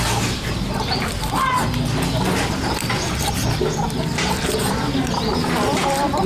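A large kitchen knife slicing through grilled beef and knocking on a wooden chopping board in a few sharp strokes, with birds calling in the background.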